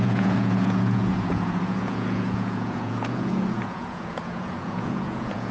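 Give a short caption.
Road traffic passing close by: vehicles go past one after another, each a swell of tyre and engine noise that rises and fades.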